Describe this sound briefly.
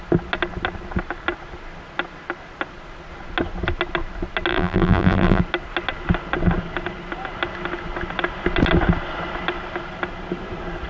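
Windsurf rig and board under way, heard through a camera housing fixed to the rig: irregular sharp clicks and taps.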